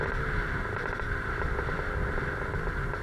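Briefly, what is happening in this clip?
Lambretta scooter with a Casa Performance SSR265 two-stroke engine kit, ridden in slow traffic.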